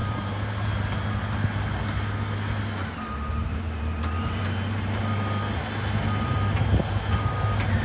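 Diesel engine of a heavy earthmoving machine running steadily, with its reversing alarm beeping at an even pace, about once every three-quarters of a second, while it backs up.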